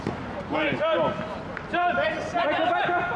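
Men shouting and calling to each other during a five-a-side football game, with a few sharp knocks of the ball being kicked, the last one near the end.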